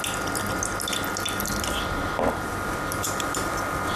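Lemon juice trickling and dripping into a glass as a lemon half is pressed in a hand-held stainless steel lemon squeezer. There are small ticks throughout and one sharper knock about two and a half seconds in, over a steady background hum.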